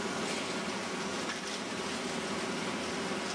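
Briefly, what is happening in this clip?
Two-seat chairlift running: a steady mechanical hum and rumble from the lift's drive and moving haul rope.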